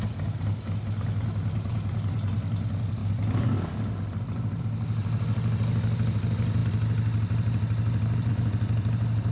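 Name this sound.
motorcycle engine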